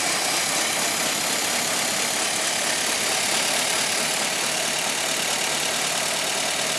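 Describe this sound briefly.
1923 Ford Model T's four-cylinder flathead engine idling steadily, warming up after a cold start with a newly fitted exhaust manifold.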